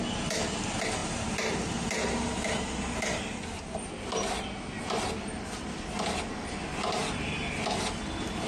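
Kitchen knife slicing tomatoes on a steel plate, the blade tapping the metal with each cut. The taps come about twice a second at first, then slower and uneven from about three and a half seconds in.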